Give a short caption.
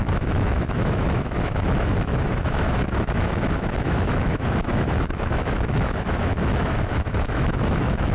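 Loud, steady wind buffeting on the microphone of a camera riding on a Suzuki scooter at highway speed, about 85 km/h, with road and motor noise blended in underneath.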